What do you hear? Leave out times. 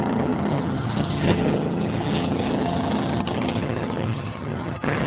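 Scania R500's V8 diesel engine pulling a loaded-looking livestock semi-trailer, accelerating and easing off as the truck drives around. Its pitch climbs and falls back several times as it shifts and turns.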